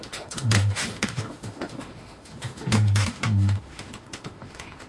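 Irregular clicking and light rattling from wire dog crates being handled, with three short low hums mixed in about a second in and around three seconds in.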